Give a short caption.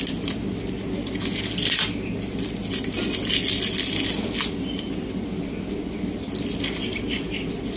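Plastic wrapping being torn and crinkled off a new stainless exhaust pipe: irregular rustling, tearing and small clicks.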